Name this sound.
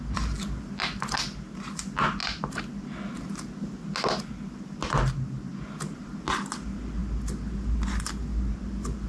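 slime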